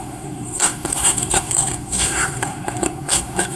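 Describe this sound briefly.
A small wooden box being worked open by hand: scattered scrapes and clicks of wood rubbing on wood.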